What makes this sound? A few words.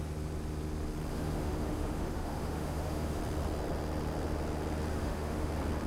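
paramotor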